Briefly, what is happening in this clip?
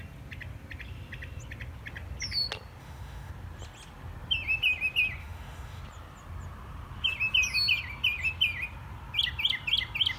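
Songbirds singing.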